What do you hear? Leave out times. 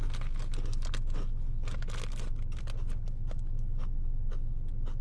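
Crunchy fried corn kernel snack (Boy Bawang Cornick) being chewed close to the microphone, with many short crackling crunches, and the foil snack bag crinkling as it is handled.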